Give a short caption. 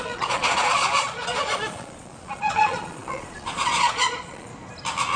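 A flock of American flamingos honking in a loud, overlapping goose-like chorus, the calling that goes with their group courtship display of head-flagging and wing-flashing.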